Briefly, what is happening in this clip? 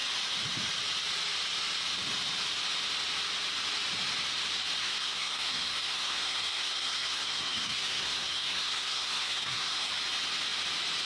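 Cessna 152 cabin noise in cruise: a steady loud hiss of engine and airflow.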